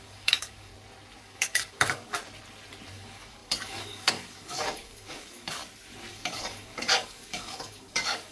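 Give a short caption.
A perforated metal spoon scraping and clinking against a metal kadhai as a thick masala is stirred, in irregular strokes, some sharper than others. Underneath, the masala sizzles faintly in oil that has separated out, the sign that it is fully cooked.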